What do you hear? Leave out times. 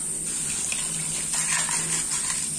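Dry sand-cement lump being crumbled by hand into a basin of water: gritty crunching, with crumbs and powder pattering and splashing into the water in short, irregular bursts.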